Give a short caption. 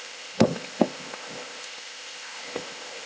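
Scattered sharp knocks on a small wooden rowboat as a net is hauled in over the side.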